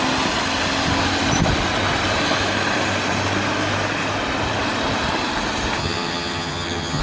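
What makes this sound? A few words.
insect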